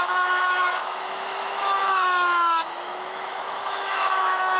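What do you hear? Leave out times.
Die grinder whining at high speed as a carbide burr cuts into an aluminium casting, with a crackle of cutting over the tone. Its pitch dips and wavers as the burr bites and eases off.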